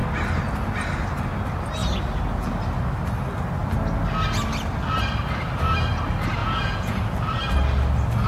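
Canada geese honking, faintly at first, then a run of repeated honks about two a second from about halfway through, over a steady low rumble.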